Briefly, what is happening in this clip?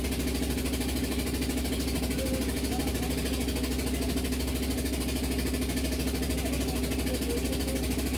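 A baleinière riverboat's engine running steadily, a constant drone heard from on board.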